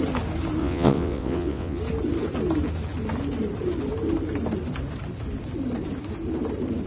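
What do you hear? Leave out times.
Several German racing pigeons cooing, their low warbling coos overlapping without a break.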